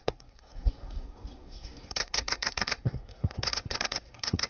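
Airsoft rifle firing: a brief burst right at the start, then three quick bursts of rapid clicks from about one and a half seconds in, with a few dull knocks among them.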